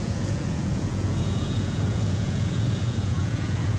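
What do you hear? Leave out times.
Steady outdoor din of road traffic and people talking, with a vehicle horn tooting briefly.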